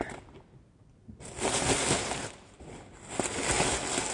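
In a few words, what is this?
parcel bag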